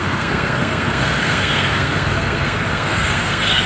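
Steady engine and road noise heard from inside a car's cabin while driving through town traffic.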